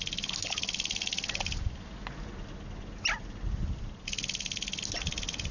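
Male sharp-tailed grouse dancing on the lek: the fast rattling drum of his stamping feet and shaken tail feathers, in two bursts of about two seconds and a second and a half, with a short sharp call after each burst.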